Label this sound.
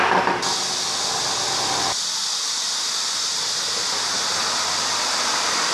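car engine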